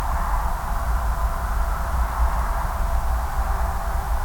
Moorlinse, Berlin Buch - near the pond, ambience
03:19 Moorlinse, Berlin Buch